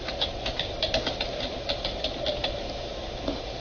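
Computer keyboard typing: a quick, faint run of key clicks that thins out about three seconds in.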